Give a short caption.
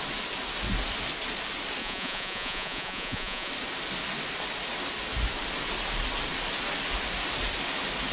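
Steady rush of small river cascades, an even hiss of falling water, with a few brief low thuds.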